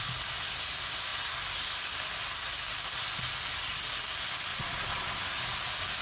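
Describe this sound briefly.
Chopped onions with grated ginger and garlic sizzling in hot oil in a nonstick pan while being stirred with a silicone spatula: a steady frying hiss with a few short knocks and scrapes of the spatula on the pan.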